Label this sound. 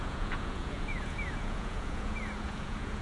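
street ambience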